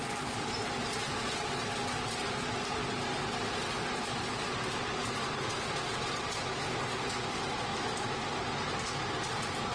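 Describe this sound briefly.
Steady machinery din of a fishing trawler's deck, a constant hum in several tones under a rattling clatter, as the catch is emptied from the net onto a steel grate.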